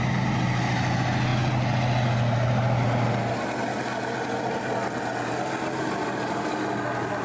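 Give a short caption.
T-72 tank driving past.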